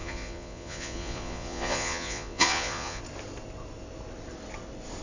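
Spatula scraping and stirring in a metal wok as cooked shrimp in tomato sauce are scooped out, with one sharp metallic clink about two and a half seconds in.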